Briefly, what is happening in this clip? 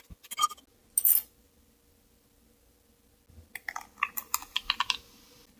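Hands handling a cardboard candy-kit box, its plastic tray and foil powder packets: irregular crinkling and rustling.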